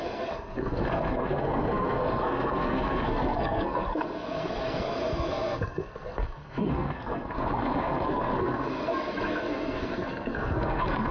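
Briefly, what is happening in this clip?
Scuba diver breathing underwater through a regulator.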